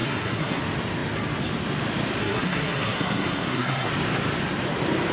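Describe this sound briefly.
Busy city street traffic: a steady, dense wash of vehicle engines and road noise.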